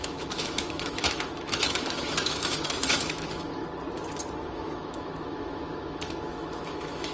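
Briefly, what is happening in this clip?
A fork or chopsticks beating raw eggs in a glass bowl.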